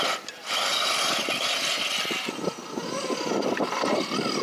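Electric motors and gear drives of RC scale crawler trucks whining steadily as they drive over sandstone. About halfway through, the whine gives way to a run of sharp knocks and scrapes of tyres and chassis on the rock, with a brief rise and fall of motor whine near the end.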